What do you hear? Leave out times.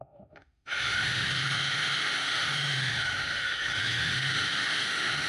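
Hitachi large square-pad orbital sander (100 V, 350 W) switched on for a test run: a steady, high-pitched motor and pad noise.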